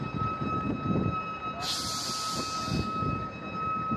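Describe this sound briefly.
Heavy vehicles idling by the roadside, a fire engine among them: a steady high-pitched whine throughout over an uneven low rumble.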